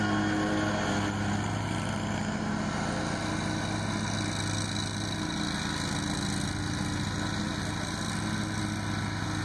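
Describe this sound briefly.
Husqvarna P-ZT60 zero-turn riding mower running steadily while mowing grass, a continuous engine hum.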